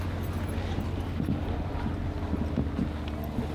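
Footsteps on a paved path, a few faint irregular knocks over a steady low rumble.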